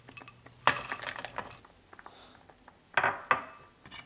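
Bowl and spatula clinking against the rim of a cooking pan as green peas are tipped into a thick curry base: one sharp clink with a short ring about a second in, then two more close together near three seconds, with faint small clicks between.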